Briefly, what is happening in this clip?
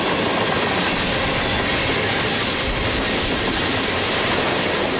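Freight cars of a long train rolling past at track speed, steel wheels clacking over the rail joints, with a faint wheel squeal at times.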